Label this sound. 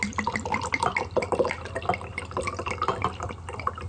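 pouring liquid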